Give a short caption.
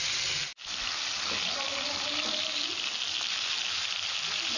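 Masala-coated fish pieces frying in hot oil in a steel kadai, a steady loud sizzle throughout.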